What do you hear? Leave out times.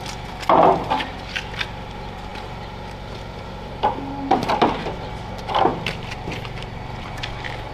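A handful of sharp metallic clanks and knocks as a steel manure auger is lifted and shifted in its floor trough.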